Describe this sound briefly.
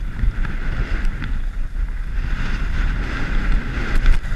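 Salomon Rocker II skis scraping over groomed snow in a run of turns.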